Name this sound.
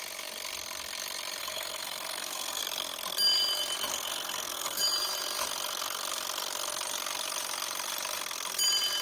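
signal bell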